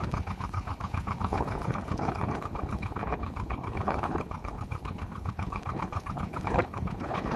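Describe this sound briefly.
Narrowboat engine running steadily under way, its even firing pulses continuous, with wind gusting across the microphone.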